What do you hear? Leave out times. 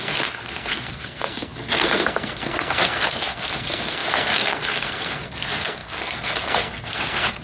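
Newspaper wrapping crinkling and rustling as it is pulled off a bundle of bamboo-stick rockets, in irregular bursts of crackle.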